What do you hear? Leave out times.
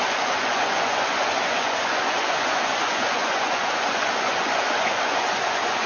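River water rushing and splashing in the wake of a moving boat: a steady, even wash that holds the same level throughout.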